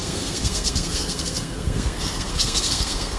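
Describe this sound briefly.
Expresso Guanabara coach's diesel engine running as it pulls away over cobblestones, a low rumble that slowly fades.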